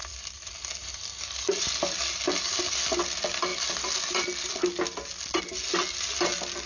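Chopped garlic and celery sizzling in oil in a stainless steel pot. From about a second in, a wooden spatula stirs them, scraping and knocking against the pot many times.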